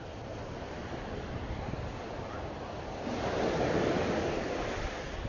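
Mediterranean sea waves washing onto the beach, one wave breaking and surging louder for about two seconds from near the middle. Wind buffets the microphone.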